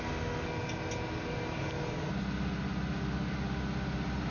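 Tractor engine running steadily at low working speed, heard from inside its cab. The low hum grows heavier a little over two seconds in.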